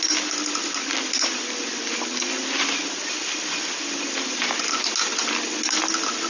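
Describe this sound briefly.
Ratchet-head torque wrench clicking in short irregular runs as the clutch cover bolts are torqued up on the flywheel.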